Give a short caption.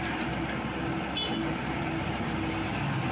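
Komatsu PC78US mini excavator's diesel engine running steadily, a constant hum with a low rumble under it, broken by a few short knocks.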